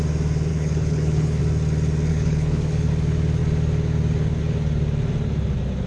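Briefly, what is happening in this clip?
Piston engine of an aerobatic biplane running hard in flight, with wind rush over the airframe heard from inside the cockpit; the engine note shifts in pitch through the manoeuvres.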